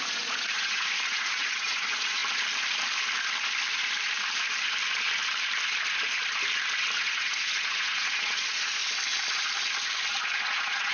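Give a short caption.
Whole chickens deep-frying in hot oil in a cast-iron cauldron, a loud, steady bubbling sizzle.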